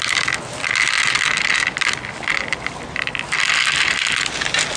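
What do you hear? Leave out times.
Dry cat kibble pouring from a plastic container onto a plastic lid.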